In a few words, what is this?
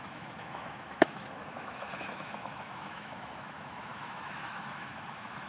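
baseball glove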